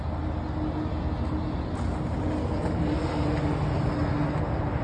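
A steady engine hum, with an even low rumble and a held tone that does not rise or fall.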